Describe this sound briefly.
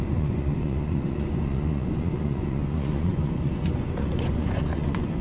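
Gas furnace blower running with a steady low rumble while the system runs in cooling. A few light clicks and rustles of handling sound over it.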